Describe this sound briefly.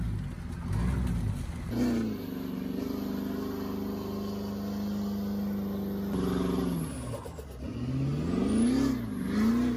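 Lifted diesel pickup truck's engine revving hard, its pitch rising and falling again and again as the tyres spin and throw dirt.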